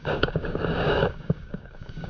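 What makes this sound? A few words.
paddle strokes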